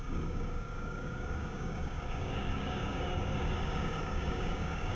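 Motorcycle engine running at low street speed, with wind and road noise on the bike-mounted camera's microphone that swells about halfway through.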